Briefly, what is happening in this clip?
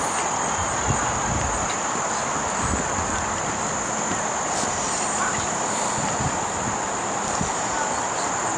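Crickets chirring in a steady, high-pitched drone, with a few faint low thumps at uneven intervals beneath.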